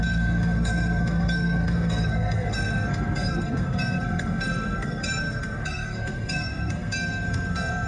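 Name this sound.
diesel locomotive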